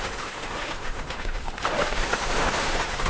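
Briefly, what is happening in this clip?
Water splashing and sloshing as a hooked lake sturgeon thrashes at the surface beside the boat, over a low rumble.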